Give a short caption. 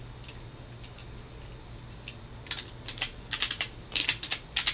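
Computer keyboard being typed on: a few scattered key presses.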